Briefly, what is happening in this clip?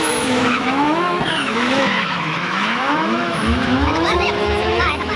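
Drift car engine revving up and down again and again, with tyre squeal as the car slides round the track.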